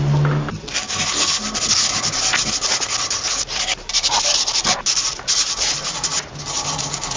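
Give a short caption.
A strip of abrasive cloth pulled back and forth around the steel head of a ball peen hammer, shoeshine-style, sanding its face: a rapid rasping scrape of grit on metal in quick strokes with a few short breaks.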